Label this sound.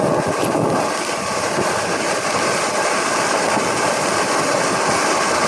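firework fountain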